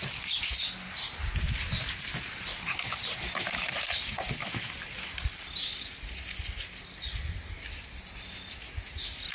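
Pitbull puppies scuffling and play-wrestling on dry grass and leaves: irregular rustling and scratching, with scattered short clicks.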